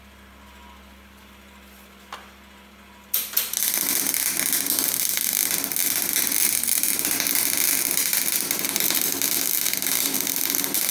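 Arc of an old Elektra Beckum MIG welder running gasless flux-cored wire. After a low machine hum, the arc strikes about three and a half seconds in, crackles steadily for about nine seconds, then cuts off suddenly. The owner puts the rough result down to an uneven wire feed from a feed roller that sometimes sticks.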